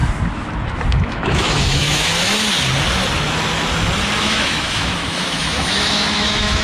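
Pro Boat River Jet RC jet boat setting off, running on a 3S battery. After a few low thumps, its electric motor and water-jet drive start about a second in with a sudden rush of spray and a whine whose pitch rises and falls with the throttle.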